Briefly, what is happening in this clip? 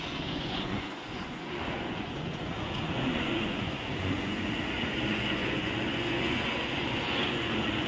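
Loaded multi-axle goods truck's diesel engine running as it crawls through deep mud, its note wavering up and down.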